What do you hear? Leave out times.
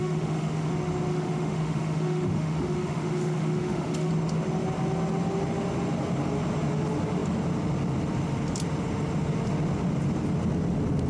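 Airbus A319 jet engines heard from inside the cabin while taxiing: a steady hum with a higher whine over a constant rushing noise.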